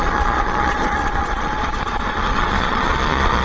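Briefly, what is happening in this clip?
Racing kart engine at speed, heard from on board with a heavy low rumble underneath.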